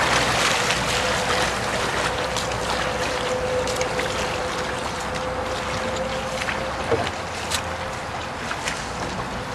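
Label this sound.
canoe paddling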